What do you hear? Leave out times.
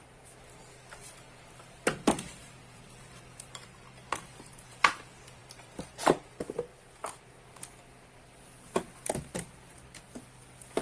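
Small wooden folding table being unfolded and set up, its wooden legs and top knocking and clacking in irregular sharp knocks. A faint steady low hum runs underneath.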